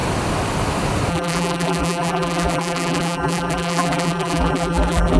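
Waterfall rushing steadily: an even, unbroken noise of falling water.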